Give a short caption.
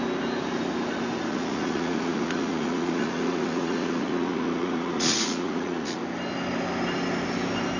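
GO Transit bilevel passenger coaches rolling along the rails with a steady rumble. A few sharp clicks sound over it.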